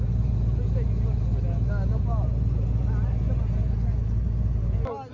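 A car engine idling close by with a steady, deep rumble. It stops abruptly near the end.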